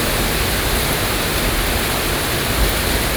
Beitou - thunderstorms
thunderstorms, Sony PCM D50 + Soundman OKM II